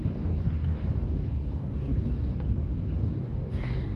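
Wind buffeting the phone's microphone: a steady low rumble, with one short sharp sound near the end.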